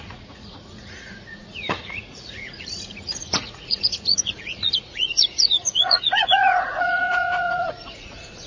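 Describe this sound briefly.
Bird sounds.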